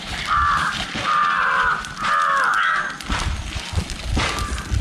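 A crow cawing three times in quick succession, harsh calls each lasting well under a second, the last the loudest.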